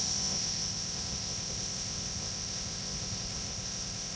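Steady electrical mains hum with a constant hiss, with no other event: room tone through the church's sound system during a deliberate silence.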